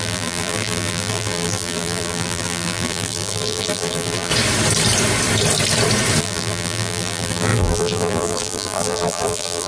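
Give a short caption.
Kitchen faucet running into a stainless steel sink while gloved hands work under the stream.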